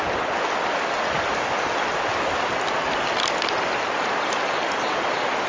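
Steady outdoor hiss of a cool breeze over choppy lake water, with a few faint clicks about three seconds in.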